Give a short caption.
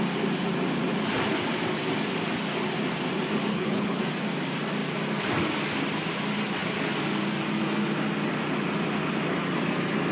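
Forage chopper for livestock feed, driven by a 5.5 hp engine, running steadily under load with a constant engine drone. Green corn stalks and grass are being fed in and shredded by its blades.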